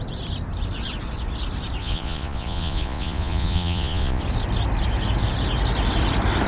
Av. Daniel Rops, Aix-les-Bains, France - repère de moineaux
Un repère de moineaux dans la végétation grimpante du mur du cinéma "lesToiles du Lac" beaucoup de circulation ici.
France métropolitaine, France, 18 February 2018